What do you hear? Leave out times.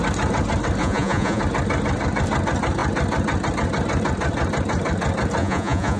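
Motor-driven cast-iron roller sugarcane crusher running with a fast, even pulse as sugarcane stalks are pressed through its rollers.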